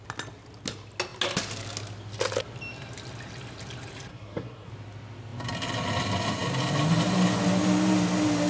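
Metal scoops clicking and knocking against frozen fruit and tubs, then a countertop blender running loudly for about four seconds, its motor falling in pitch as it spins down.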